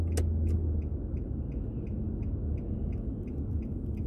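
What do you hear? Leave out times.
Steady low rumble of a car's engine and tyres heard from inside the cabin.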